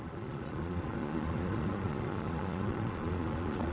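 Steady low hum and hiss of background room noise, with one faint short tick about half a second in.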